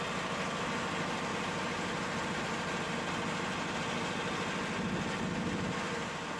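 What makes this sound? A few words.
generator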